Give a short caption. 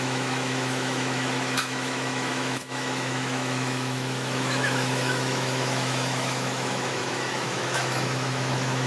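Vertical lathe running steadily with a large steel wheel blank on its table: a constant low motor hum with a few short clicks.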